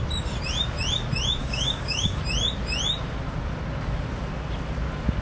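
Car alarm sounding a rapid run of rising whoops, about three to four a second, which stops about two and a half seconds in, over a steady low rumble of traffic or wind.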